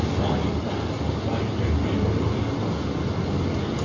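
Steady rumble and hiss of a city bus's engine and running noise, heard from inside the bus.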